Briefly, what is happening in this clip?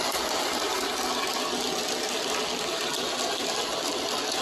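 N scale model train running on its track, the Bachmann Percy locomotive hauling a long string of freight wagons: a steady light whirr and rattle of the small motor, gears and wheels, with a few faint clicks.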